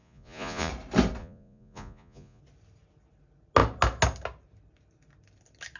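A toaster oven door swings shut with a clunk about a second in. Around four seconds in an egg gets a few quick sharp taps against the rim of a ceramic bowl, and its shell cracks open near the end.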